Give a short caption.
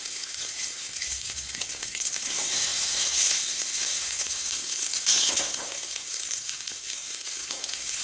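Raw marinated chicken breasts sizzling on a copper grill mat over a hot grill, a steady high hiss. Occasional sharp clicks come from the metal tongs and shears as the pieces are set down and trimmed.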